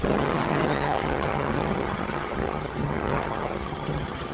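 Thunderstorm: a loud thunderclap breaks in suddenly and rumbles on over heavy rain, then cuts off abruptly.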